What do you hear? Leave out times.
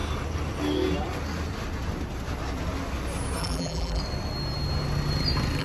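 Ride noise heard from inside a moving city bus: the engine running with a steady low rumble under road and tyre noise, and busy street traffic outside.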